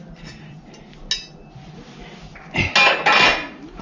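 Metal clinking and rattling as a steel power rake blade and hand tools are handled: a sharp clink about a second in, then a louder clatter lasting about a second near the end.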